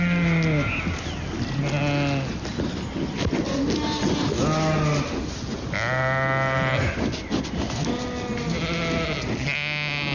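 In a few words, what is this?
sheep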